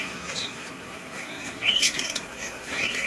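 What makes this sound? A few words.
pet birds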